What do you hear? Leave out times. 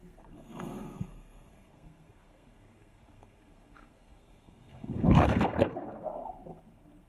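Scuba diver breathing through a regulator underwater.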